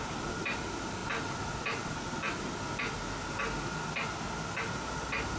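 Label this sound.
ticking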